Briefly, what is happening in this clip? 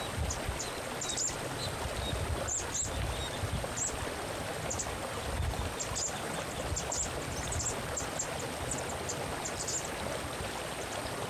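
Running stream water flowing steadily.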